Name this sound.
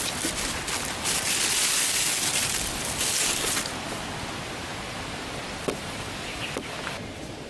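sand scraping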